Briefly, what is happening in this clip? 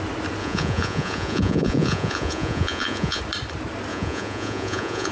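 Small metallic clicks and ticks of a screwdriver working the screws out of the parts inside an opened computer hard drive.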